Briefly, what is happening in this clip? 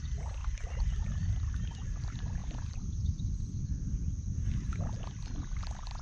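Water splashing and dripping around a kayak in scattered small clicks and splashes, over a steady low rumble of wind on the microphone.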